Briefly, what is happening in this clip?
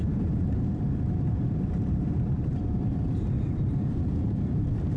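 Inside the cabin of a Boeing 787-9 rolling on the ground: a loud, steady low rumble of the engines and the wheels on the pavement, with a faint whine that comes and goes.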